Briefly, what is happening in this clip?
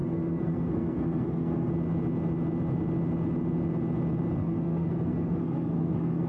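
Steady cabin drone of a Boeing 737-800 climbing after takeoff, its CFM56 jet engines and the airflow giving an even low hum with a faint high whine over it.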